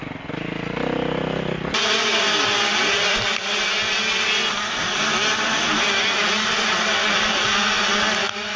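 A dirt bike engine running at low revs. About one and a half seconds in, a sudden cut to a tight pack of motocross bikes racing together, many engines revving up and down at once.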